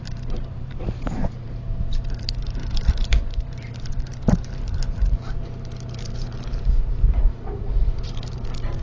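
Steady low hum of a fishing boat's motor, with wind rumbling on the microphone. A few sharp knocks and scrapes come from fishing gear handled against the rail, the loudest about halfway through.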